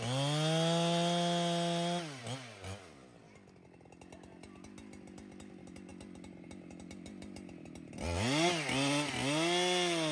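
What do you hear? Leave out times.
Husqvarna 395XP two-stroke chainsaw revving in short blips.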